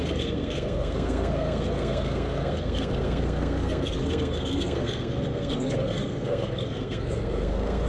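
Dune buggy engine running hard as the buggy drives over a sandy desert trail, very loud and close to distorting, with scattered rattles and clicks from the jolting frame.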